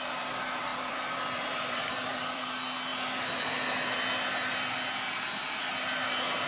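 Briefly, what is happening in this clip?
DeWalt electric heat gun blowing steadily with a faint motor hum, heating a red vinyl decal on a truck door so it can be peeled off.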